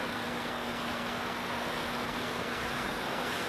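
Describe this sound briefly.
The propeller and motor of a Beta 1400 RC plane running steadily in flight, heard from its onboard camera as a constant drone over loud wind rush.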